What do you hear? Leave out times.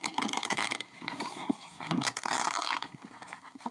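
A children's fabric SpongeBob wallet being worked open by hand. Its fastenings give four short rasps of rapid clicking.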